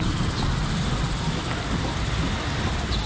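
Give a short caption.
Outdoor ambience: a steady low rumble, with a few faint, short high chirps scattered through it.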